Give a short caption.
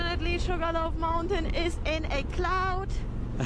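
A person's voice over the steady low rumble of wind and engine noise from a moving motorcycle.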